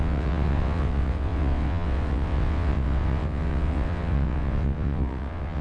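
Wind buffeting the microphone on the open top deck of a moving double-decker tour bus, over the bus's engine and road noise: a steady heavy low rumble with a rushing hiss, easing slightly near the end.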